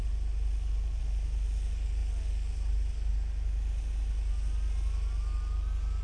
Dieselstr., Neukölln, Berlin - A100 construction works
excavator drone, construction works for the A100 Autobahn
(SD702, DPA4060)
Berlin, Germany, June 2015